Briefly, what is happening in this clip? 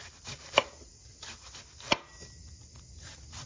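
Light, scattered clinks of a metal ladle against a steel stockpot over a faint steady hum.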